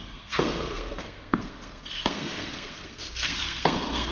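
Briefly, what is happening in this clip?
Tennis rally on an indoor clay court.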